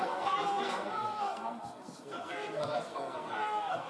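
Several voices talking and calling out at once, the overlapping chatter of players and spectators around a football pitch.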